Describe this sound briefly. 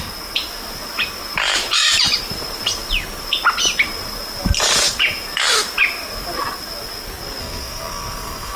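Many birds calling.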